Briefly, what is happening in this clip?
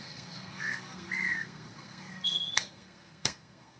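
Heavy butcher's cleaver chopping country chicken into pieces on a wooden log block.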